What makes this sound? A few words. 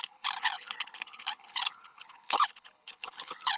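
clicking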